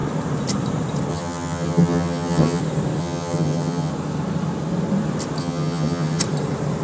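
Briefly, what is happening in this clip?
Steady low hum of a car's engine and tyres heard from inside the cabin while driving.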